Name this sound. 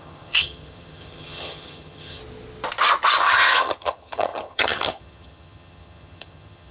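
plastic packaging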